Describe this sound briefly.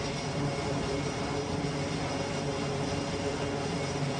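E-2C Hawkeye's twin Allison T56 turboprop engines running steadily at ground power with the propellers turning, a high whine over a constant rushing drone.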